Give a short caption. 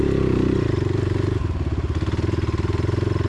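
A vehicle engine running under load, its revs rising and falling several times.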